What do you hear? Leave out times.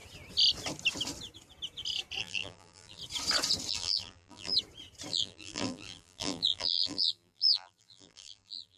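Chicks peeping in short high calls while a hen clucks and pecks at a feed plate with sharp clicks.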